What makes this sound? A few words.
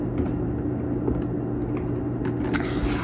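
kinetic sand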